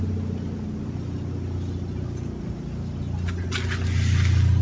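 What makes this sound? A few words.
traffic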